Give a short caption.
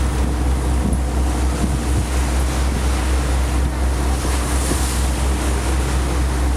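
Boat engine running steadily with a constant low drone, under the rush of water along the hull and wind buffeting the microphone.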